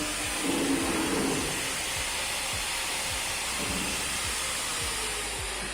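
Electric power tool running hard on stainless steel sheet, a loud steady grinding whine. It eases off near the end.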